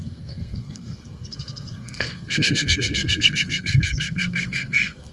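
A bird's rapid chattering call: a run of about twenty quick, even notes at roughly eight a second, starting about two and a half seconds in and stopping shortly before the end, over a faint low rumble.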